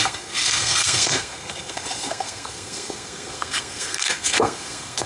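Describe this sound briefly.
Paper and card being handled on a craft desk.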